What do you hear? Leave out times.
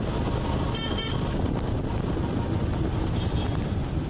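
Steady rumble of a vehicle's engine and road noise while riding along a road.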